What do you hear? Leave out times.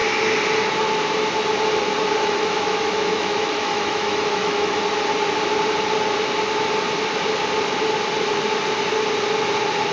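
Steady drone of running industrial machinery.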